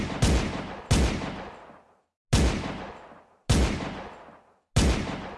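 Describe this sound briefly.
Glock 17 9 mm pistol firing single shots: seven sharp shots, the first two in quick succession.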